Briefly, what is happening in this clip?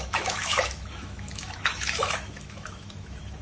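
Water sloshing and splashing in a shallow plastic tub as hands scoop and rub water over two baby monkeys, in short irregular splashes.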